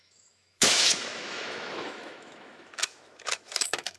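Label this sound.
rifle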